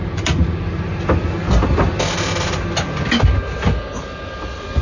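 Temperature-controlled hot air desoldering gun being switched on: several clicks and knocks, a brief hiss about two seconds in, then a faint steady whine as it runs.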